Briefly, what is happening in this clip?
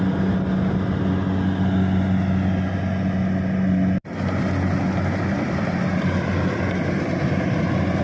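Kubota DC-70 Pro rice combine harvester's diesel engine running steadily with a low hum while the machine cuts and threshes rice.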